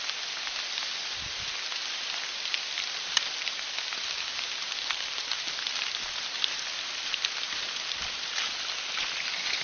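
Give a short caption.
Steady rain falling on wet ground, leaves and concrete, with scattered drip clicks.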